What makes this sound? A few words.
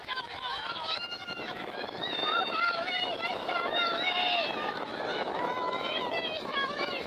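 crowd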